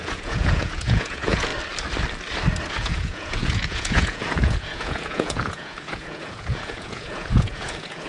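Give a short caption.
Mountain bike rolling over a loose, stony dirt track: the tyres crunch on the rocks and the bike rattles with many irregular sharp knocks.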